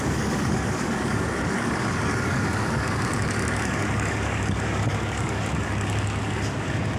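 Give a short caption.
HMT 5911 tractor's diesel engine running steadily while pulling a heavily loaded grain trolley along a dirt track.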